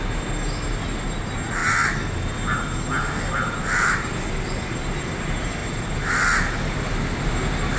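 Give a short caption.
A crow cawing.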